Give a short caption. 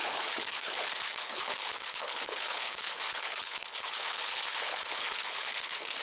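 Firecrackers and fireworks going off: a dense, continuous crackle with many sharp pops.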